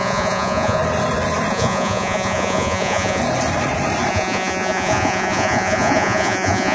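Tractor-driven stationary grain thresher running steadily while straw is fed in. Its engine and drum make a loud, continuous drone with a steady whine.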